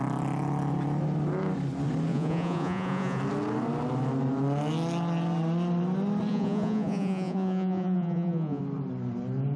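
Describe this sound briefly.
Several bilcross race cars racing past together, their engines revving up and down as the drivers accelerate and lift through the corners.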